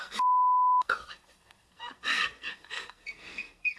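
A censor bleep: one steady high beep, about half a second long, dubbed over a word, with the other sound cut out beneath it. After it comes soft giggling and laughter.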